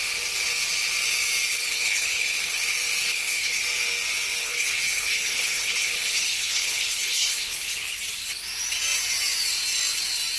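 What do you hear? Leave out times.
A handheld power tool runs almost without a break on the bolts of a boat's zinc anodes, removing the sacrificial zincs.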